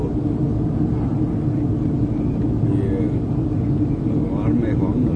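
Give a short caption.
Steady road and engine drone heard inside the cabin of a moving car, with a man's voice speaking at times over it.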